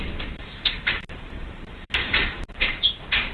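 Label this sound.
freight train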